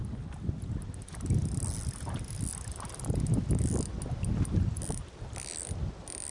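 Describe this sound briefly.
Spinning reel clicking and ratcheting in spells as a hooked fish is played and reeled in, over a low rumble.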